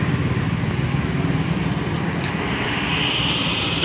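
Steady low rumble of city street traffic, with a couple of faint ticks about two seconds in.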